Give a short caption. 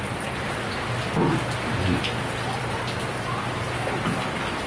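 Steady rain falling on garden plants, an even hiss.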